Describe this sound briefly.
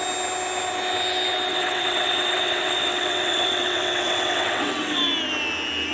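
Meat Your Maker electric meat slicer running with a steady motor whine as beef is sliced thin.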